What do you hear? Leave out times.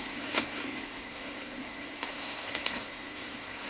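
Dry reed and grass stems snapping and rustling as someone pushes through a thicket. There is a run of sharp cracks.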